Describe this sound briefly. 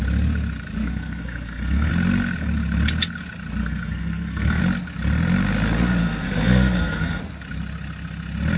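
Land Rover Discovery Td5's five-cylinder turbodiesel engine revving in repeated bursts under load as the truck crawls over rocks, with a few sharp knocks from stones and the chassis.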